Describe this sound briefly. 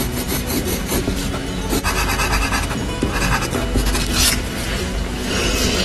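Colored pencil scratching faintly on drawing paper in many short, uneven strokes as it shades.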